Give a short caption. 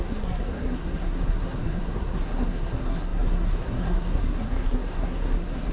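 Car cabin noise picked up by a dashcam.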